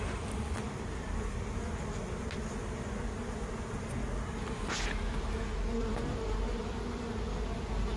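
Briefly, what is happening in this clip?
Honey bee colony buzzing steadily in an open hive, its frames exposed during an inspection, with a couple of light clicks.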